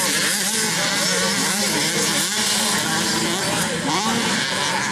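Motocross bike engines revving on a dirt track, the pitch climbing and dropping again and again as the riders throttle up and shift.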